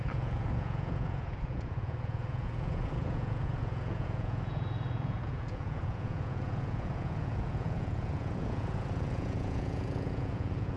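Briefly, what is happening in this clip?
Steady rumble of riding a motor scooter through city traffic, with wind buffeting the microphone and heavy low-end noise throughout.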